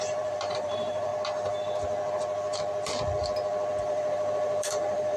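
Light scattered clicks and taps of a screwdriver and gloved hands handling a PLC's plastic casing and power-supply board, with two sharper clicks about three seconds in and near the end, over a steady faint hum.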